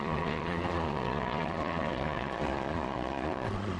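A steady mechanical drone with several held tones over a background hiss, shifting in pitch near the end.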